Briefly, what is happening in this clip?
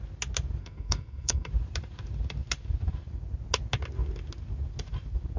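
Syrian hamster gnawing on a peanut.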